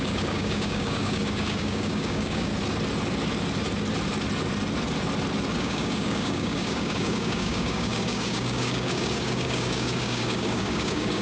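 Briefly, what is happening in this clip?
Dirt late model race car's carbureted V8 engine idling steadily.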